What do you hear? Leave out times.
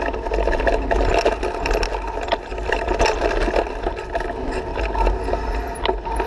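Mountain bike riding fast down a dirt singletrack: tyres rumbling over the ground, with constant rattling and knocking from the bike and the camera mount over roots and bumps, and wind rumbling on the microphone.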